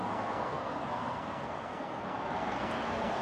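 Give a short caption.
City street traffic.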